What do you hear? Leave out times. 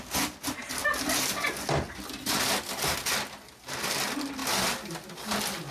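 Wrapping paper being ripped and crumpled by hand in quick, irregular tears.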